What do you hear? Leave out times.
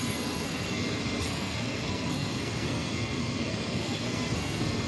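Hopper wagons of a twenty-car limestone freight train rolling steadily through a station: a continuous rumble of steel wheels on the rails, with faint wheel squeals now and then.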